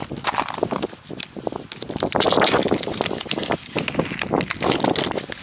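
Plastic tackle packets crinkling and rustling as hands dig through a mesh bag of lure packs and handle a plastic sinker pouch, a busy run of crackles that is loudest about two to two and a half seconds in.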